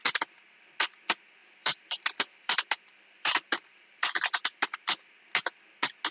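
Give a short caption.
Typing on a computer keyboard.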